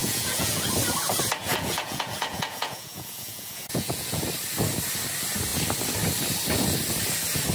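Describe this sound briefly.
Woodworking shop noise: a steady hiss with runs of rapid sharp knocks or taps in a few separate stretches, changing abruptly between them.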